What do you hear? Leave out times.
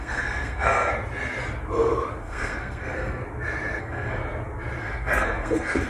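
A man breathing hard, out of breath from high-intensity exercise.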